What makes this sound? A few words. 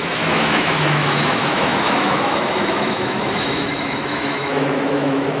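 aircraft engine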